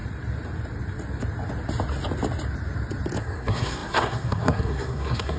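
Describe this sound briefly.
Close-miked handling of paper packaging: white paperboard gift boxes being folded and set down, in three bursts of rustling and crinkling with sharp taps and clicks.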